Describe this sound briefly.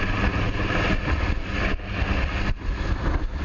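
Helicopter hovering low overhead: steady rotor and turbine noise mixed with rotor wash buffeting the microphone.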